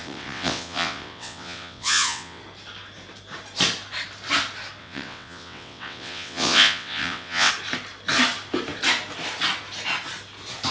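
An adult Staffordshire bull terrier and a Staffy puppy play-fighting: a rapid, irregular run of short dog vocal sounds and scuffles, with a brief falling whine about one and a half seconds in.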